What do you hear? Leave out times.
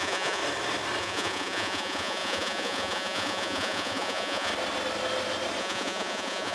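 Freight train with EMD SD70ACe and GE ES44DC diesel locomotives approaching and rolling onto a bridge overhead.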